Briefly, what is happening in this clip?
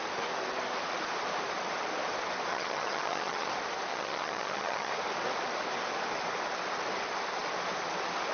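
A shallow stream running over rocks, with a steady, unbroken rush of water.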